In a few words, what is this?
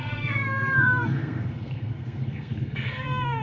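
cat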